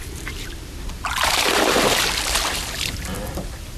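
A hooked bass splashing at the surface beside the boat as it is reeled in: one burst of splashing about one and a half seconds in, lasting about a second.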